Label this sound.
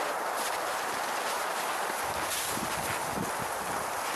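footsteps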